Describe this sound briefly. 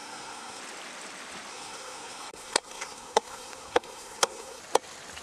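Steady rush of a nearby stream, with sharp knocks scattered through: a knife chopping meat on a wooden board.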